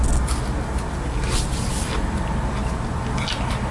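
A person chewing food close to the microphone, with a few short, soft wet mouth clicks and smacks over a steady low hum.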